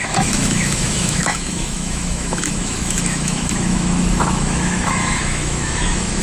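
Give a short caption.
Metal serving ladle clinking and scraping against an aluminium rice pot and steel plates as cooked rice is served. There are a few sharp, spread-out clinks.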